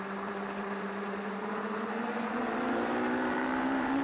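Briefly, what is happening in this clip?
Onboard engine note of a 1170 cc P&M Kawasaki inline-four race motorcycle running hard at around 8,000 rpm, heard from behind the fairing.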